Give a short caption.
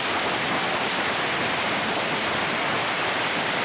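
An Indigo 10,000-wala firecracker garland going off.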